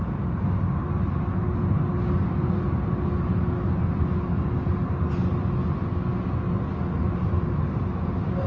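Automatic car wash machinery running: a steady low rumble with a faint constant hum.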